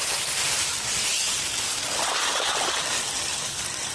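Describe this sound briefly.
Tall grass rustling and swishing as cut grass is gathered up by hand and carried through the field.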